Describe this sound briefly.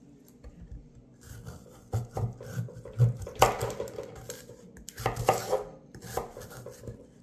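Chef's knife cutting through firm peeled jicama on a wooden cutting board: a handful of irregular knocks of the blade hitting the board. The strokes shake the table and rattle a pitcher standing on it.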